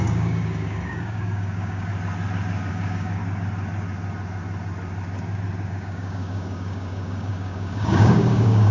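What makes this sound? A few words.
truck engine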